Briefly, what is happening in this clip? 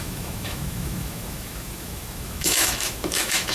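Loose plastic Lego pieces clicking and rattling against each other and the tabletop as a hand picks through them, in three short bunches of clatter.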